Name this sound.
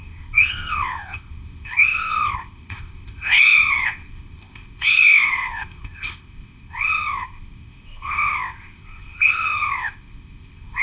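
kitten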